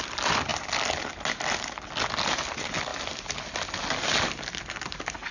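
Clear plastic magazine wrapper crinkling and rustling as hands pull the magazine and seed packets out of it, the crackle dying down near the end.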